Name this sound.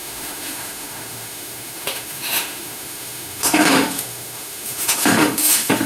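spatula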